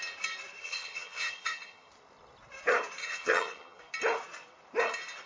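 Collie barking: four sharp single barks in the second half, spaced a little over half a second apart, after fainter sounds in the first two seconds.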